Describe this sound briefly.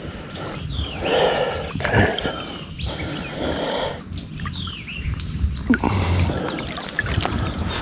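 River water sloshing and splashing around an angler's legs as he wades through a shallow, rocky stretch, with a steady high insect drone behind.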